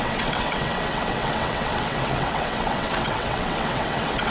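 Shrimp bubbling in a wok of hot cooking liquid as a slotted spoon stirs them, with a few light clicks of the spoon against the pan; a pot of pasta water boils alongside.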